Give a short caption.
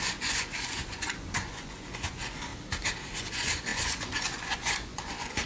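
Fingertips rubbing excess warm hot glue off the laser-cut dome of a model water tower kit: faint scratchy rubbing with light scrapes and small ticks, in irregular strokes.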